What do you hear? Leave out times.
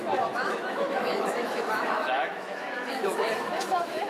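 Speech: people talking, with several voices at once.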